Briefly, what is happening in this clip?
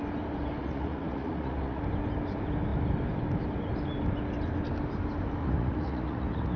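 A steady mechanical drone with one constant hum, over low rumbling noise.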